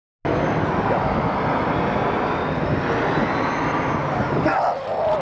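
Loud, steady rushing noise that cuts in abruptly about half a second in, with a short voice-like shout about four and a half seconds in.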